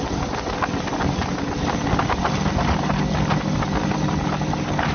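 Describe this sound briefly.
Mercury 150 hp four-stroke outboard running at high speed, pushing a tri-toon pontoon boat near 39 mph, with wind rushing over the microphone.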